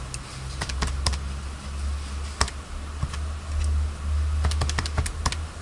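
Keys being tapped to enter a calculation: an irregular run of sharp clicks that comes more quickly near the end, over a steady low hum.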